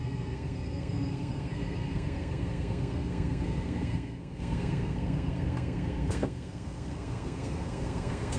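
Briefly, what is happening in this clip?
A steady, loud low rumble with a faint hum, like a motor or fan running continuously.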